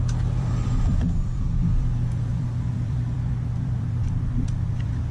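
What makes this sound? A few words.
electric screwdriver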